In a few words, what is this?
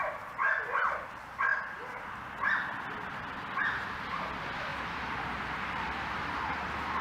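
dog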